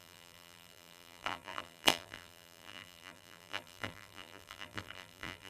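Plastic LEGO bricks clicking and tapping as pieces are pressed onto a model. Scattered sharp clicks start about a second in, the loudest a little after that.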